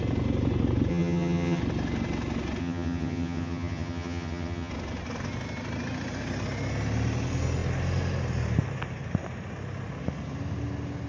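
Single-decker diesel bus's engine running at the stop, then pulling away with its pitch rising as it accelerates. A few sharp clicks between about eight and ten seconds in.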